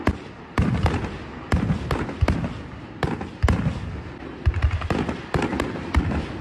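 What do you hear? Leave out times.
Japanese aerial firework shells launching and bursting close by.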